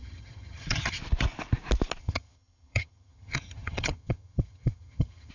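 A rapid, irregular series of sharp clicks and knocks close to the microphone, typical of handling noise on the camera. The sound cuts to dead silence for about a second midway, then the knocks start again.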